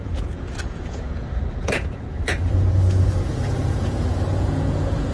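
Two sharp clicks about half a second apart over a low steady rumble.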